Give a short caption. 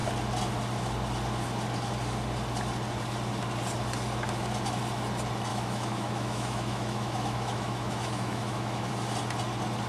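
A steady low hum throughout, with a few faint ticks and rustles of thread being drawn through leather during hand-stitching.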